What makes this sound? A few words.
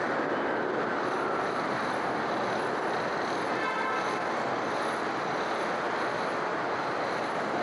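helicopter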